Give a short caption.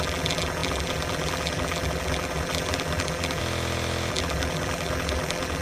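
Compressor nebulizer running steadily: an even mechanical hum with a hiss over it.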